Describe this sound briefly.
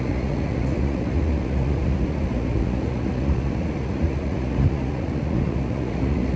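Hong Kong Light Rail Phase III car running along the track.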